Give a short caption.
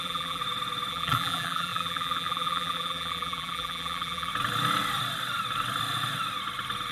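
Motorcycle engine idling steadily while the bike stands still.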